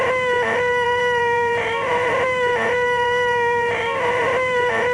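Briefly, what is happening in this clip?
A man's voice holding a high, nasal 'eeeeeh' drone.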